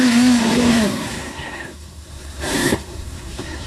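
Live-steam lifting injector on a fire-tube boiler being started, steam blowing through it with a loud hiss and a steady low hum. The hiss dies away about a second in, a short sharp burst comes near the three-second mark, and a softer hiss follows.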